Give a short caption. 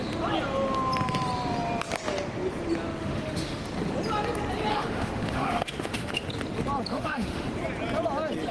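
Sounds of a football match on a hard court: sharp thuds of the ball being kicked and players' feet on the surface.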